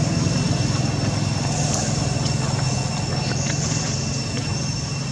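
Steady outdoor background noise: a low hum with thin, steady high-pitched tones over it and a few faint clicks. It cuts in just after the start, following a brief dropout.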